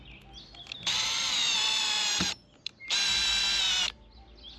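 Power drill running in two bursts with a steady high whine, the first about a second and a half long, the second about a second.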